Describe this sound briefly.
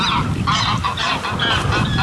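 Geese honking in flight: a rapid, continuous run of short calls from a pair of birds flying over the water.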